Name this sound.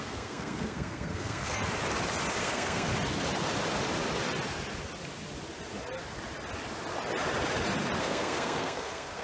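ocean waves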